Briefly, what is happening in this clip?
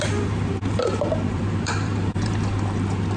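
Matcha drink being poured into a pitcher, with scattered sharp clicks and knocks of cups and objects handled on a desk over a steady low hum.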